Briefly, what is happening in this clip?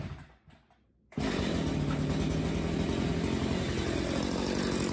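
Two-stroke chainsaw being pull-started: two brief bursts that die away.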